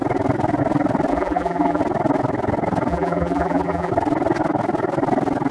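Steady, even rushing noise with no distinct events, typical of wind and rolling noise picked up by a camera on a moving bicycle.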